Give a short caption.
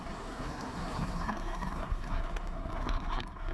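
Mountain bike ridden fast over bumpy grass and sand, heard from a camera mounted on the bike: many small rattling knocks over a low, continuous rumble.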